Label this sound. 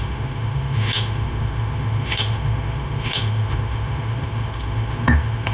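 scissors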